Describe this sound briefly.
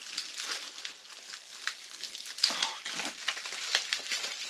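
Bubble-wrap packaging crinkling and crackling as it is worked open by hand, with irregular crackles and a few sharper snaps.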